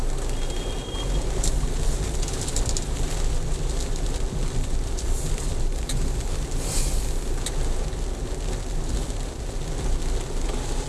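Low, steady rumble of a car's engine and tyres on a wet road at low speed, heard inside the cabin through a dash camera's built-in microphone, with scattered light ticks.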